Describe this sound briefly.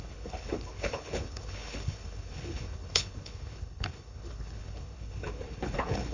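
Small fire of dry twigs crackling.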